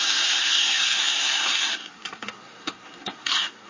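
Cordless electric screwdriver running steadily for about two seconds, backing a screw out of the amplifier's sheet-steel base. A few clicks and two short bursts of noise follow near the end.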